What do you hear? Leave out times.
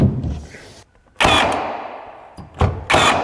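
Cordless nailer firing into plywood trim.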